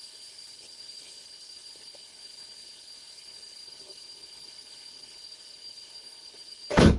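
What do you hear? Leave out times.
Electric balloon pump running steadily, with a constant high whine over its hiss, as it inflates a large clear latex balloon.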